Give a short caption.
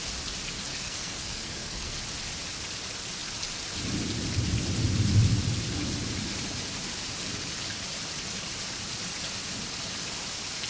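Steady rain falling, with two low rolls of thunder.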